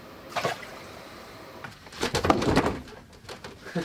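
Water splashing and sloshing in an ice-fishing hole as a released walleye is dropped back in: a brief splash about half a second in, then a louder, ragged burst of splashing a little after two seconds.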